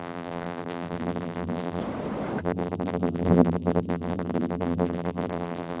Soundscapes > Nature
Christmas Eve Thunderstorm
A truly magnificent thunderstorm descended upon our town on Christmas Eve last year; here is a small fragment of it.
field-recording, rain, thunderstorm